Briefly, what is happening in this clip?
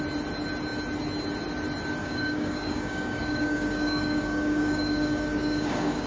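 A steel pipe induction hardening line running: a steady machine drone with several steady whining tones held throughout.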